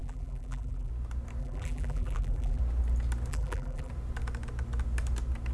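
Computer keyboard being typed on in irregular quick keystrokes as a short line of code is entered, over a steady low hum.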